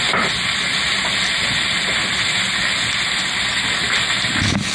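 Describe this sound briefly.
Sliced vegetables frying in olive oil in a pan, a steady sizzle, with a few sharp knocks.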